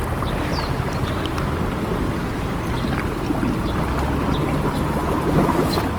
大福村, Hsiao Liouciou Island - Small pier
Waves and tides, Small pier
Zoom H2n MS+XY
2 November 2014, 09:09